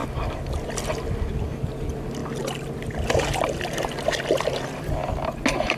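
Shallow lake water sloshing and trickling around hands and boots as a common carp is held in the water and let go at the shoreline, with scattered small clicks and a cluster of sharp clicks near the end.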